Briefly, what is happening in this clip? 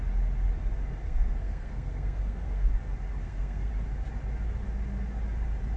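Car being driven, with a steady low rumble of engine and road noise.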